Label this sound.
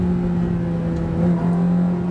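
car engine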